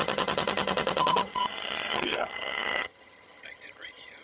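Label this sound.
cannon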